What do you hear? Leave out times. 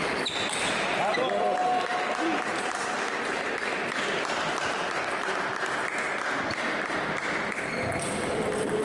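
Table tennis balls clicking off bats and tables in rallies: a rapid, irregular patter of sharp ticks from several tables playing at once.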